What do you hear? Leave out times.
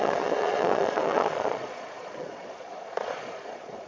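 Motorcycle engine running as the bike is ridden, its pitch rising and falling with the throttle.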